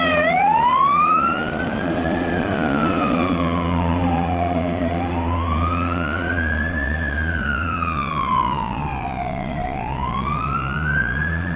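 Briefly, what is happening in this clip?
A KME fire engine's diesel engine runs steadily.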